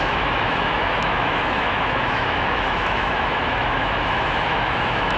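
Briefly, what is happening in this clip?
A train running, a steady, even noise.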